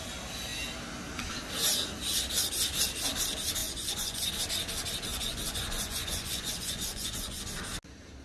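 A pad rubbed rapidly back and forth along a steel knife blade, about five hissy scrubbing strokes a second, scouring the dark tempering discoloration off to bright steel. The scrubbing starts about one and a half seconds in and cuts off abruptly shortly before the end.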